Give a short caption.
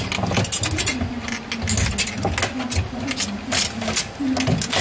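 Plastic and metal clicks, knocks and scrapes of a car's in-tank fuel pump module being worked loose and lifted out through the access hole, with fuel trickling and splashing as it comes out of the tank.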